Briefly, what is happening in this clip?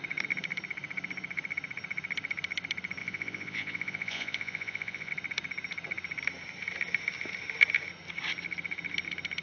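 Outdoor chorus of calling frogs.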